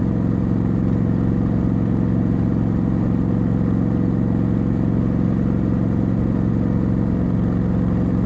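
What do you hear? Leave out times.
Triumph Scrambler motorcycle engine running at a steady cruise, its note holding one even pitch throughout.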